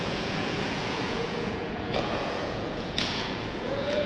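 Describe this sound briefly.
Ice hockey game play on a rink: a steady hiss of skates on the ice, broken by about four sharp knocks of sticks and puck.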